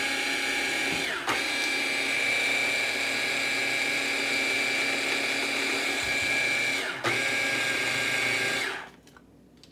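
Small countertop electric mixer running with a steady high whine as it mixes seasoned deviled-egg yolk filling. The motor stops for a moment twice, about one and a half seconds in and again about seven seconds in, then shuts off about eight and a half seconds in, followed by a couple of light clicks.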